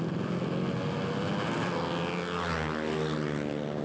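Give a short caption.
Drag-race motorcycle engines running loud through open exhausts.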